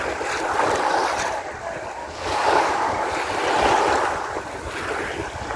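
Small wind-driven waves washing at the water's edge, the wash swelling and easing, with gusts of wind rumbling on the microphone.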